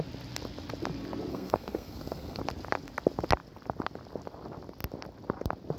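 Rain and wet snow falling on a slushy road: a steady hiss with many irregular sharp taps of drops striking close by.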